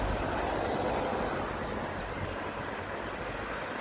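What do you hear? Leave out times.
Road traffic heard from a moving bicycle: a steady rush of road noise.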